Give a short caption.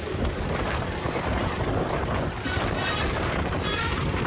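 Heavy vehicle engine running with a steady low rumble, wind buffeting the microphone, and occasional knocks and rattles.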